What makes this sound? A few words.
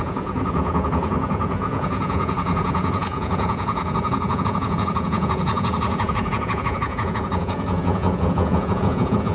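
wire saw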